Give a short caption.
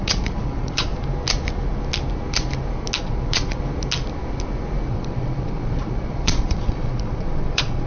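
Push-button click of an Ohto multi-pen pressed over and over, a muted, mushy click. The clicks come singly at an uneven pace.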